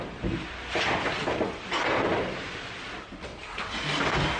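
A Husky 52-inch steel top tool chest is shifted and walked along by hand. Several separate noisy scuffs and scrapes come from the chest, its packaging and feet shuffling on concrete.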